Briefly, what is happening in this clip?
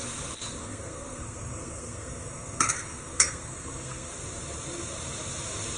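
Steady hiss of water boiling for steaming momos.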